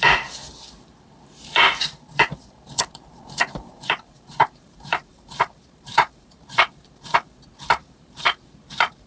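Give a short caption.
Chef's knife slicing Korean zucchini into rounds on an end-grain wooden cutting board.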